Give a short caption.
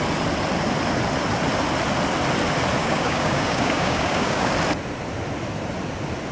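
Rushing water of a mountain stream, the speaker thinks swollen by rain.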